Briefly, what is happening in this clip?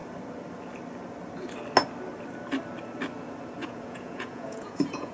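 A metal fork clinking and scraping on a ceramic pasta bowl as spaghetti is twirled and eaten: a scattering of light clinks.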